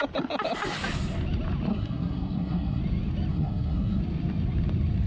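A small vehicle engine running steadily while under way, with wind rumbling on the microphone.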